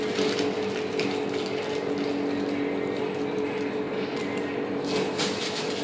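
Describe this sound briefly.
Aluminium foil crinkling and crackling in irregular handling as small pieces are torn and rolled around chicken lollipop bone ends, over a steady low hum.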